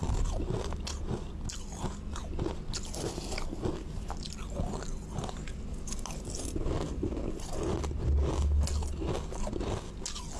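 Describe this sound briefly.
A person biting and chewing mouthfuls of shaved ice close to a clip-on microphone.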